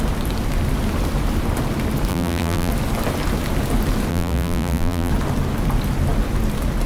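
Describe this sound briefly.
Hard, cold spring rain falling steadily: an even hiss with many sharp ticks of drops striking close by.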